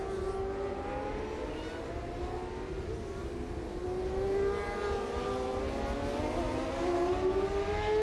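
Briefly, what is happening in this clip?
Several supersport 600 racing motorcycle engines running hard together, their pitches rising and falling and overlapping as the bikes accelerate and slow.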